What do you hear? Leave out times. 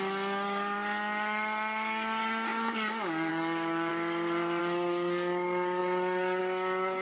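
VAZ (Lada Samara) hatchback engine at full throttle in a drag race, pulling hard from the launch through the gears. The pitch climbs steadily in each gear and drops at each upshift.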